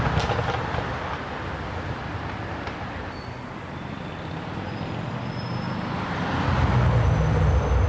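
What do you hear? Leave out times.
Tuned 4.0-litre twin-turbo V8 of an ABT Audi RS7-R accelerating hard in several bursts.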